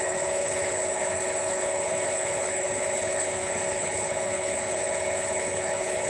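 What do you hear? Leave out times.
Dikmaksan DMS 500 cold-press screw oil press running steadily while pressing walnuts.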